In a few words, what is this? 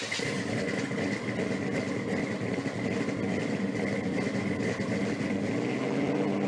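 engine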